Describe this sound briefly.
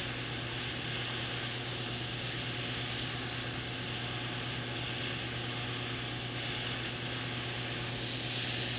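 TIG (GTAW) welding arc burning steadily on stainless steel pipe during the cap pass: an even hiss over a steady low hum, with no break for the whole pass.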